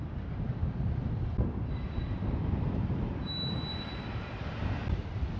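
Wind buffeting the microphone over city street noise. A high, thin, steady squeal starts about one and a half seconds in and stops about three seconds later.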